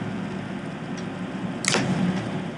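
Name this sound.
computer click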